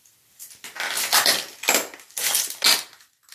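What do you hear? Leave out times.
Footsteps crunching and scraping over debris on a littered floor, in three uneven stretches separated by pauses.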